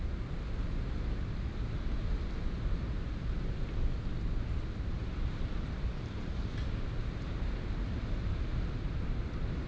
旭海漁港, Mudan Township - In the fishing port
In the fishing port, Sound of the waves